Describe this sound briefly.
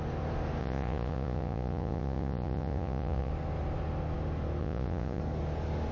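A large engine of the tree-removal equipment running steadily.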